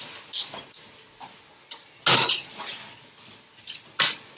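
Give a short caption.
Irregular rustles, knocks and shuffles of students packing bags and moving about a classroom.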